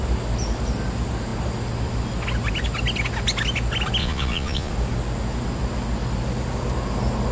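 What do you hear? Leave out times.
A bulbul calling in four short bursts of rapid chattering notes, over a steady high whine and a low background rumble.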